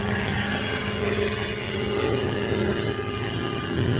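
Pioneer Flightstar II ultralight's pusher engine and propeller, loud and steady, at climb power just after takeoff.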